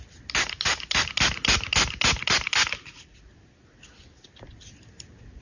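Quick run of scratchy rustling strokes, about five a second, from hands handling and rummaging among rock specimens; it stops about two and a half seconds in, leaving only a few faint clicks.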